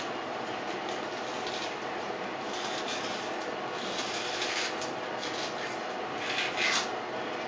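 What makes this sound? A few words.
rummaging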